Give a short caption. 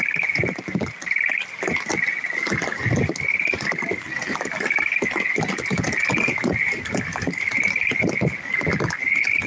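Rain pattering in many irregular taps.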